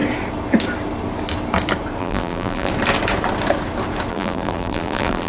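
Newborn Ragdoll kittens suckling at their mother: an irregular run of small wet clicks and smacks, with a brief squeak near the start, the loudest sound, over a faint steady hum.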